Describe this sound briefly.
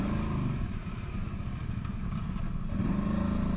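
Kawasaki Brute Force 750 ATV's V-twin engine running under way on a trail.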